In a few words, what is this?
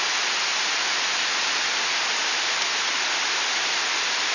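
background noise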